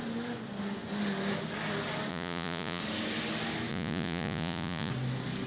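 Several race-car engines running at once as a pack of stock cars laps the oval track. One lower engine note comes through louder about four seconds in.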